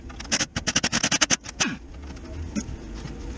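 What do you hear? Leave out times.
Redats pneumatic impact wrench hammering in short bursts of rapid clicks on bolts under a VW Caddy, with scattered single metal clicks between the bursts.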